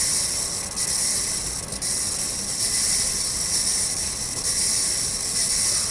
lehrter bahnhof (hbf): aufzugansage, untergeschoss, gleis - rolltreppe / escalator
19.02.2009 19:15 moving escalator, little noise caused by mechanical friction, changing speed